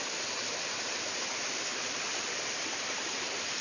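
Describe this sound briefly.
Small waterfall pouring over a rock ledge into a stream.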